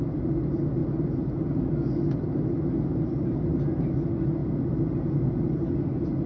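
Steady cabin noise of a Boeing 737 airliner in flight, heard from a seat over the wing: an even, low rumble of the turbofan engines and the airflow past the fuselage.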